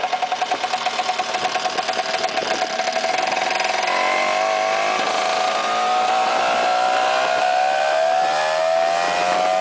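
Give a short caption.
Vespa PX scooter's single-cylinder two-stroke engine under way.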